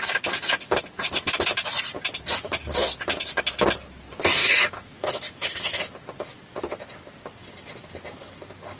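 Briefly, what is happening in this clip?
Felt-tip marker writing on easel-pad chart paper in short strokes, faint.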